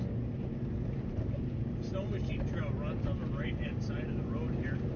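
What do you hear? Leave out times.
Truck engine and tyre noise heard from inside the cab while driving on a rough paved road.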